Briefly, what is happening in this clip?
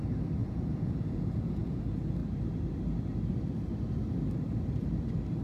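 Steady cabin noise inside an Airbus A321 on its approach: the even rumble of airflow and engines, strongest in the low range, heard from a window seat over the wing.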